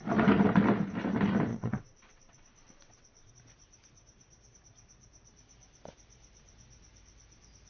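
Cooking oil glugging out of a plastic bottle into an empty aluminium kadhai in a loud burst lasting about a second and a half, then a steady high insect trill.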